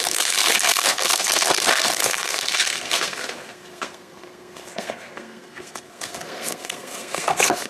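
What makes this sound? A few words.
foil wrapper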